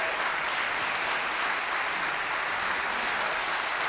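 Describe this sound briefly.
Audience applauding steadily, a long, even stretch of clapping from a full room.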